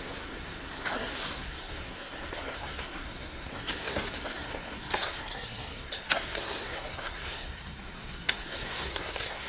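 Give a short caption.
Creek water rushing and splashing through a freshly breached beaver dam as the held-back water drains downstream, with scattered clicks and knocks throughout.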